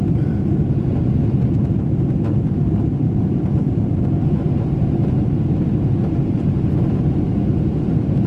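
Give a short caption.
Steady cabin noise of a Boeing 777-300ER in its climb, heard from a window seat over the wing: the GE90 engines at climb power and the rushing airflow make a constant low rumble, with a faint steady whine above it.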